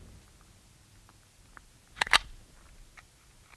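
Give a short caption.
Sharp metallic clicks as an H&K VP70Z pistol is loaded and readied by hand.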